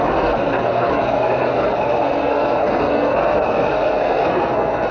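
Car engine and road noise heard from inside the cabin by a dashcam: a steady drone with a faint hum as the car drives along a wet, slushy road.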